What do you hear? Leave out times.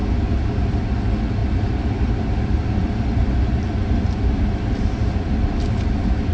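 Inside a moving vehicle's cabin while it drives on beach sand: a steady low drone of engine and tyre rumble, with a few faint ticks and rattles here and there.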